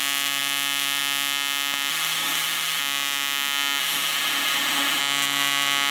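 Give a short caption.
TIG welding arc from an AHP Alpha-TIG 201XD on aluminium sheet.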